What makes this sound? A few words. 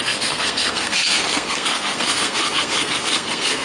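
pocket knife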